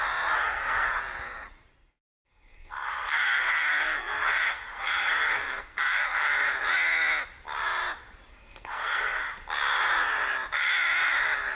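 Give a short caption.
Many rooks cawing together, harsh calls overlapping without pause.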